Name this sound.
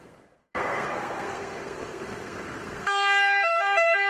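siren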